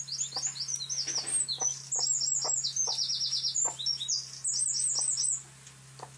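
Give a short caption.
Mother hen clucking softly and repeatedly to her chicks.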